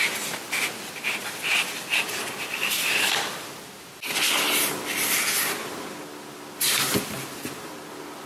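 Paper and thin card inserts rustling and sliding against each other as gloved hands pull them from a paper sleeve and fan through them. There is a sharp tap about three seconds in and louder swishes near the middle and again near the end.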